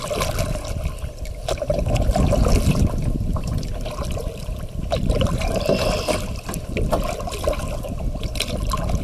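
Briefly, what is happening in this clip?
Kayak paddle strokes.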